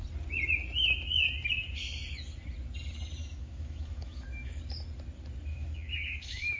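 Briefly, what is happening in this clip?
Small songbirds chirping and twittering in three bouts of quick high notes.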